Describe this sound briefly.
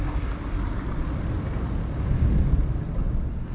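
Wind rushing over the microphone and tyre rumble from a bicycle rolling on pavement.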